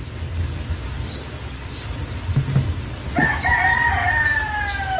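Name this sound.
rooster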